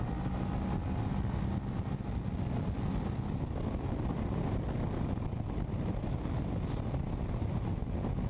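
A 2012 Kawasaki ER-6f's parallel-twin engine running steadily at cruising speed, heard from the rider's helmet with a constant rush of wind noise, inside a road tunnel.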